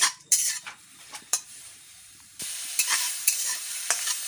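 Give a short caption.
Small shrimp sizzling in hot oil in a wok while a spatula stirs them, scraping and knocking against the pan in irregular strokes.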